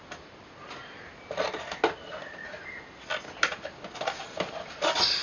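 Small clicks, taps and rustles of laser-cut plywood kit parts being handled and pressed together, starting after about a second and a half of near quiet, with a denser rustle near the end.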